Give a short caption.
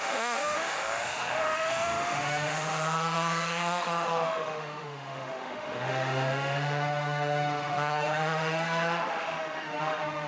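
Twin West Bend 820 two-stroke engines of a vintage racing kart running hard on track, the engine pitch climbing and falling repeatedly as the kart accelerates and backs off through the corners.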